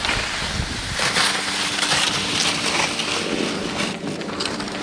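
Plastic pulk sled hissing as it slides over snow, with footsteps crunching in snow.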